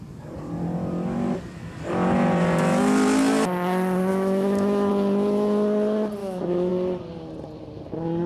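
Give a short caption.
A Ford Escort Mk1 rally car's four-cylinder engine at high revs as the car races past on gravel.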